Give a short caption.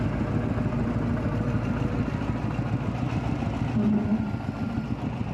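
A machine engine running steadily at idle with an even, rapid chugging pulse.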